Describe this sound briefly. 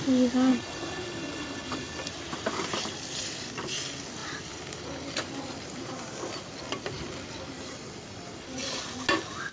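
Metal spoon stirring and scraping food in a metal pot.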